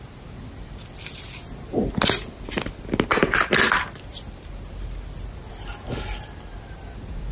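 Crinkly paper or plastic packaging handled close up: a soft rustle about a second in, then a run of sharp crackles and clicks between two and four seconds in, and a faint rustle again near six seconds.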